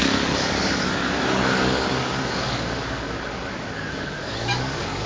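Two-wheelers and auto-rickshaws driving past on a town road, their small engines running, loudest at the start as a motorcycle passes close and then easing off.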